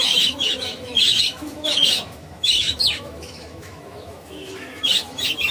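Budgerigars chattering in short, rapid chirps and squawks, with a quieter lull of a couple of seconds in the middle before the calls resume.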